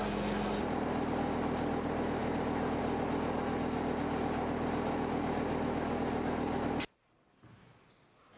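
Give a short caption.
Water spraying hard from a fire truck's hose to make artificial rain, over a steady engine hum.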